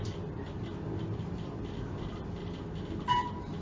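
Glass elevator car climbing fast up a tall atrium: a steady low rumble and hum of the car in motion. A short beep sounds about three seconds in.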